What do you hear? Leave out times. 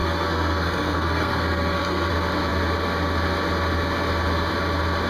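Steady low electrical hum with a faint even hiss, unchanging throughout.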